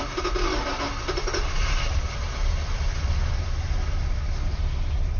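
1978 Dodge Ramcharger's engine running at a steady idle moments after catching, heard from inside the cab. It is the first run on a freshly rebuilt Carter two-barrel carburetor, with the choke working.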